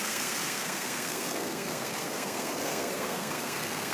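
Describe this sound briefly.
Wind buffeting the microphone of a phone held by a rider on a Harley-Davidson Tri Glide trike at road speed: a loud, steady rush of noise.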